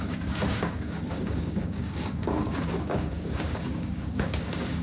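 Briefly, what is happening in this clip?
Rustling and a few soft knocks as a foam-padded nylon divider is handled and pushed down into a motorcycle tank bag, over a steady low hum.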